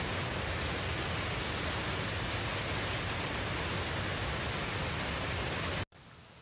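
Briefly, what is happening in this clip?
Muddy floodwater pouring over a tiered rock waterfall: a loud, steady rush of falling water.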